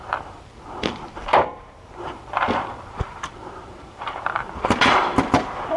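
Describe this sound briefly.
Paintball markers firing: scattered sharp pops throughout.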